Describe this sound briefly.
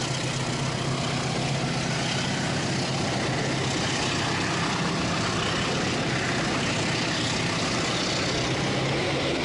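Diesel-hauled passenger train, the KA Argo Dwipangga, running past close by, loud and steady.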